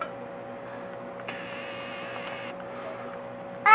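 A few seconds of near-quiet with a faint steady hum, then a baby suddenly bursts into loud crying just before the end.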